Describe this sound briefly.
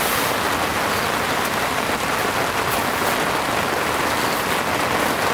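Heavy rain falling steadily, a dense even hiss of raindrops.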